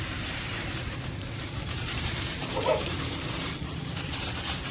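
Plastic bag crinkling as it is opened and grain is poured from it into a clay dish, stopping about four and a half seconds in. A brief bird call sounds about two and a half seconds in.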